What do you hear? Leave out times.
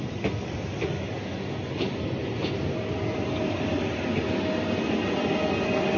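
PKP Intercity passenger coaches rolling past close by, wheels rattling and clicking on the track.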